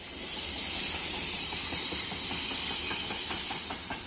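Freight train of covered hopper wagons rolling past at speed: a steady rumble and hiss of wheels on rail, with a run of quick wheel clicks over the rail joints in the second half.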